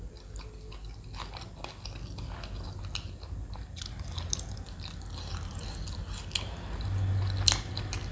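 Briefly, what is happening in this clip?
A person chewing and biting mouthfuls of chapati and fish curry close to the microphone, with wet chewing and a few sharp crunches.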